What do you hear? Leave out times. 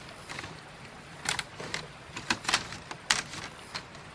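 Long strips of split green bamboo being woven through upright bamboo stakes.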